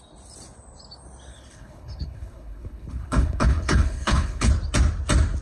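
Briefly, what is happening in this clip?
Hammer blows on the timber of a wooden shed.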